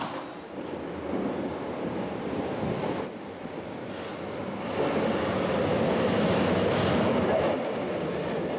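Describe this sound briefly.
Munich U-Bahn train running along an underground station platform.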